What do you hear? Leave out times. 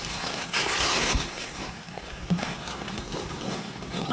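Irregular scraping and rustling: a stick digging at dry earth and dead leaves around a burrow.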